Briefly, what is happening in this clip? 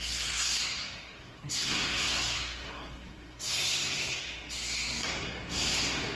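A person breathing hard close to the microphone while straining.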